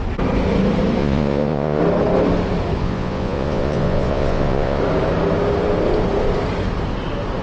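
Street traffic: a vehicle passing, its engine and tyre sound swelling to loudest about one and a half seconds in and then fading, with another vehicle going by later.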